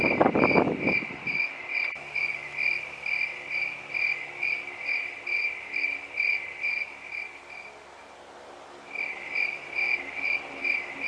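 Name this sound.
cricket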